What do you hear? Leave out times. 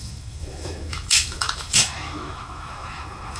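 Handheld gas torch being lit: several sharp clicks of its igniter.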